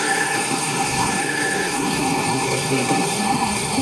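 CNC router running a job: the spindle gives a steady whine and hiss. Twice in the first two seconds a higher tone rises, holds and drops back as the axis motors drive the gantry.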